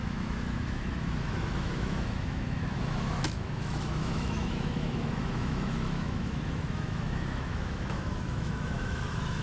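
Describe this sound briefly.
Motor scooter engines running in slow, crowded street traffic, with a steady low rumble on the microphone and a background of people's voices.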